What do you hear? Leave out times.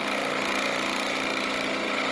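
Homemade vibratory particle separator running steadily: its vibration motor shakes the metal screen with a constant mechanical buzz and rattle as wood shavings bounce across it.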